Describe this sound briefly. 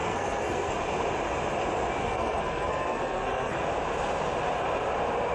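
Train running along the tracks: a steady, even noise with no distinct clacks or squeals.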